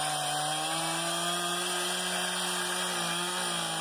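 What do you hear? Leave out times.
Chainsaw cutting lengthwise along a log to rip out a board, running at high speed.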